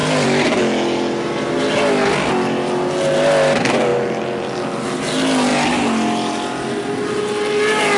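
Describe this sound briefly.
Several off-road race vehicles running on a dirt short-course track, their engines revving up and down as they accelerate and pass close by one after another.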